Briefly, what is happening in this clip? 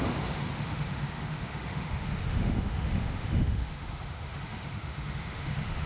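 CC206 diesel-electric locomotive hauling a passenger train.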